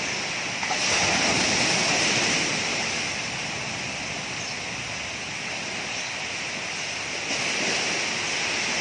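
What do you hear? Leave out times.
Steady rushing of wind and small waves on a sandy shore.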